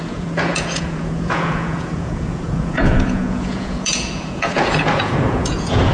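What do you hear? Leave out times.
Steel thrust washers (half-moon crescents) clinking and tapping against the crankshaft and main bearing saddles of a Volvo D13 engine block as they are worked into place with a small tool. There are a dozen or so sharp metallic clicks with short scrapes between them.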